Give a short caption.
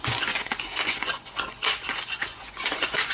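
Patterned paper band being handled and wrapped around a cardstock box by hand: irregular papery rustles and scrapes with sharp clicks.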